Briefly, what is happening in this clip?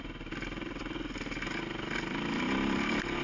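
Yamaha dirt bike engine revving up and easing off over and over as it is ridden over a rough dirt trail, its pitch rising in several long pulls.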